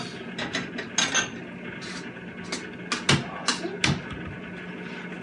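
Metal teaspoon clinking and tapping against a mixing bowl as olive oil is measured out spoonful by spoonful: about a dozen light, irregular clinks over a steady low hum.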